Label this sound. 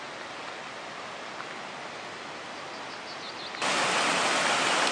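stream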